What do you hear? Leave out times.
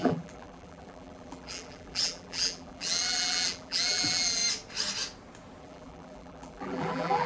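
Stepper motors of a 3D-printed six-axis robot arm whining as its joints move.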